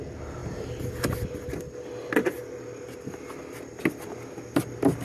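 A few sharp clicks and knocks of hands handling the plastic hood of a riding mower, the loudest about two seconds in and two more close together near the end, over a faint steady hum.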